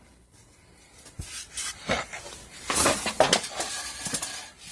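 Handling noise: a string of clicks, scrapes and clinking knocks, loudest about halfway through and again near the end.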